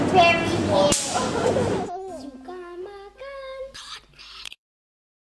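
Laughing talk in a busy shop, cut by a sharp swish about a second in; then a child's voice sings a short tune in stepping, sliding notes with the background noise gone, and stops about a second before the end.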